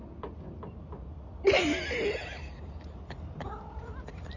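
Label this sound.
cat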